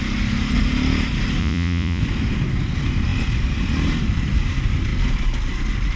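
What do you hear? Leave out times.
A KTM 530 EXC-R dirt bike's single-cylinder four-stroke engine running under way.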